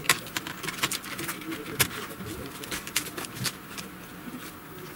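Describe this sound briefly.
Irregular clicks, taps and rustles of hands handling a TV's insides: a plastic speaker box lifted off the metal chassis and flat ribbon cables being moved.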